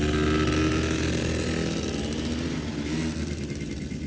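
Small quad bike (ATV) engine running as it drives past close by, its pitch wavering and dropping over the first couple of seconds.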